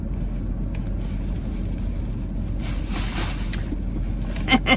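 Steady low rumble, with a woman's breathy laugh-exhale about three seconds in and a few short bursts of laughter near the end.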